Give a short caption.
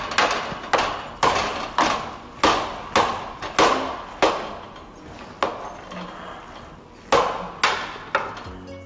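Hand potato masher pounding boiled potatoes in a pot.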